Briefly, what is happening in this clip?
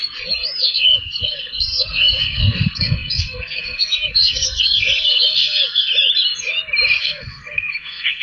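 Small songbirds singing and chirping continuously. Intermittent low rumbling bursts.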